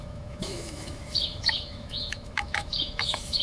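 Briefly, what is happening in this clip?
Birds chirping over and over in short calls.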